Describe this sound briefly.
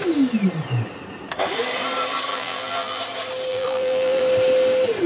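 Sliding mitre saw cutting plywood. The motor starts suddenly and runs with a steady whine while the blade goes through the wood.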